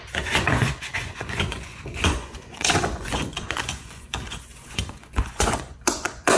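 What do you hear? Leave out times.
Handling of paper banknotes and a small ring-binder planner: crisp rustling of bills and plastic envelopes with irregular sharp clicks and taps.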